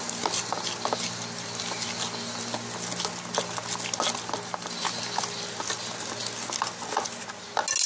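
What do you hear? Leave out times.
Wet slime mixture being stirred and worked in a blue plastic bowl: irregular sticky clicks and taps throughout.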